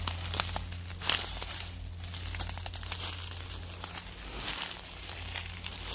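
Dry leaves and brush crackling and crinkling underfoot at irregular moments, over a steady low hum.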